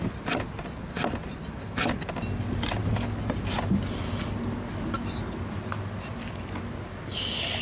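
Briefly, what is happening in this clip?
A cleaver chopping lemongrass and garlic on a thick wooden chopping block, each stroke a sharp knock of the blade into the wood.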